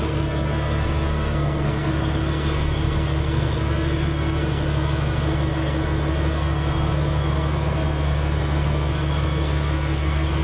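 Claas Lexion 8900 combine harvester running as it drives, a deep, even engine drone with a steady hum above it that does not change.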